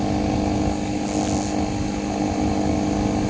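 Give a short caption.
A steady hum of several low tones runs throughout, from a running machine or appliance.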